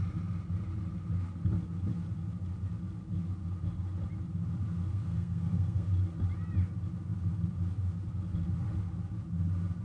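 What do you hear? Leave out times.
Engine of a ride-on miniature railroad locomotive running steadily under way, pulling a loaded passenger train: an even, low-pitched drone.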